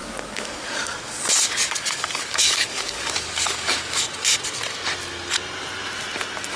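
Rustling and scattered sharp clicks and snaps of something moving through leafy brush.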